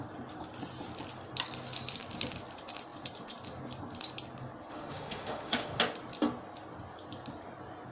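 Ghee melting in a hot, heavy-bottomed kadai: a faint, soft sizzle with many small crackles and a few louder pops.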